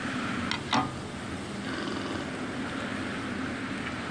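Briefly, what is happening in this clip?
A knife cutting the twine tied round banana-leaf-wrapped blue draws, with hands handling the dried leaf.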